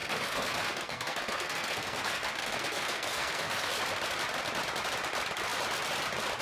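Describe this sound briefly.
Long strings of Chinese firecrackers going off in a dense, unbroken rattle of rapid bangs.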